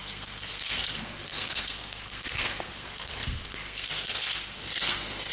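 Bible pages being leafed through: a string of short, irregular paper rustles.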